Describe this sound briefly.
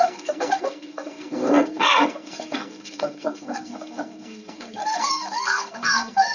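Chocolate Labrador Retriever puppies, about four weeks old, yipping and squeaking as they play-fight, in bursts of short high calls with pauses between.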